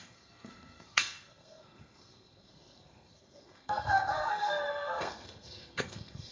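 A rooster crows once, for about a second, about three and a half seconds in. A sharp click comes a little after half a second in, and a few knocks near the end, like footsteps on concrete steps.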